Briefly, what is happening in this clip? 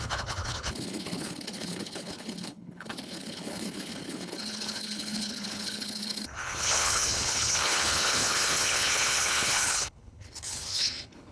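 Hand rubbing and scrubbing on the steel flat of a rusty carbon-steel yanagiba sashimi knife, working the surface rust off. It comes in several stretches that stop and start abruptly.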